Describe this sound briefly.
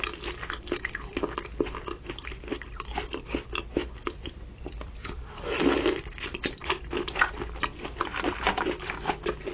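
Close-miked eating of a seafood boil in butter sauce: continuous wet squelching, smacking and chewing as gloved hands work the saucy seafood and it is eaten.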